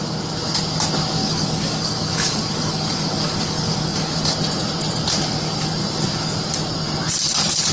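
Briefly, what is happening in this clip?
Hands stuffing onion into the cavity of a raw turkey: faint scattered wet clicks and squishes.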